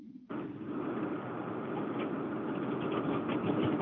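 Steady, even background noise carried over a telephone line from a caller's open microphone, starting about half a second in.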